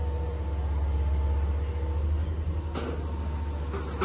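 Tracked excavator's diesel engine running steadily with a constant whine, with two sharp knocks of demolition work near the end.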